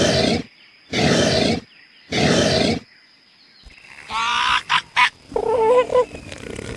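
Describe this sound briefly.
Northern elephant seal bull calling.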